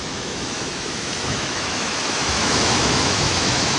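Ocean swell breaking below a seawall: a steady rushing hiss of surf that grows a little louder about halfway through.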